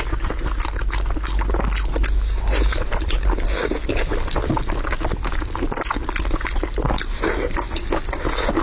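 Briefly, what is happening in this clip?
Close-miked chewing and biting of braised pork head meat in spicy sauce: wet smacking with many sharp crunchy clicks, over a steady low hum.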